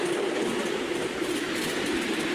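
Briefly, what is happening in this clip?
Miniature railway train, hauled by a miniature BR class 37 locomotive, running along the track: a steady, loud noise of wheels on rail from the riding cars.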